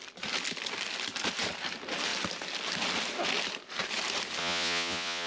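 Plastic-wrapped packages of sliced pepperoni crinkling and rustling as they are handled and gathered up, a dense crackle of many small clicks.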